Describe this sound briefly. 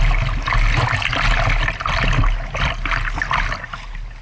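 Rushing whitewater around a kayak's bow, with frequent sharp splashes of water slapping the hull and paddle strokes.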